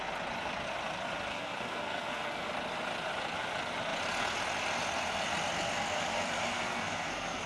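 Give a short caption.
Diesel buses running in street traffic.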